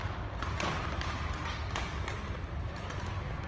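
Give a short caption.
Badminton rally: rackets hitting the shuttlecock in sharp, irregularly spaced cracks, with players' footfalls on the court, over a steady low hum.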